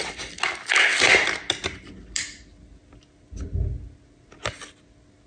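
Retail knife packaging being pulled open and handled: a cluster of crackles and sharp clicks in the first two and a half seconds, a soft low thump about three and a half seconds in, and a last click near five seconds, then near silence.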